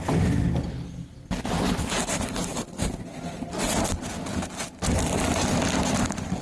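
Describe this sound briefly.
Handling noise from the phone that is recording.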